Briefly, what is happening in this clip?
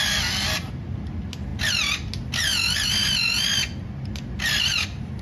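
Small electric gear motors of a DieCast Masters CAT 297D2 remote-control skid steer and its rotating floor-sweeper brush attachment, whining in a series of short bursts, some wavering up and down in pitch.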